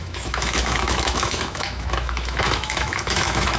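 Rapid, irregular clicking and tapping from hands working during food preparation.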